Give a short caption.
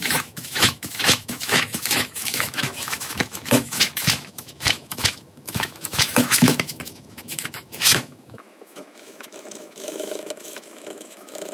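Paper handling: a sheet rustles and crackles in bursts.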